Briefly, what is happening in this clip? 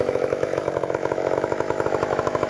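A chainsaw running continuously, cutting into the base of a large standing conifer.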